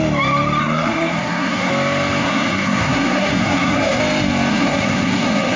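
Hot rod coupe's engine revving up hard and held at high revs through a burnout, with the revs dipping briefly twice. The rear tyres spin and squeal on the asphalt.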